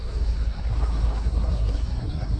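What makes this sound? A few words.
fish splashing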